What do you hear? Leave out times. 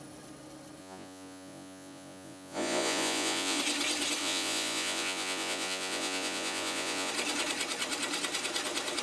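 Delta 16.5-inch drill press, run by a VFD at about 250 RPM, spinning with a steady motor hum.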